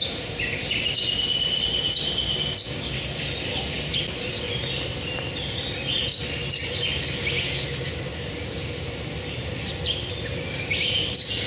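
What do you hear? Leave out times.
Several songbirds singing and chirping.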